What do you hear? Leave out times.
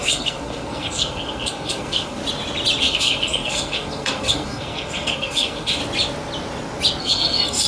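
Small backyard songbirds chirping.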